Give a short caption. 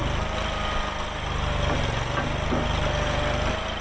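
Kohler gas engine of a Toro TX427 stand-on mini skid steer running steadily at the operator's platform, its pitch wavering slightly now and then as the machine is worked.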